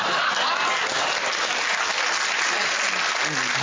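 Studio audience laughing and applauding.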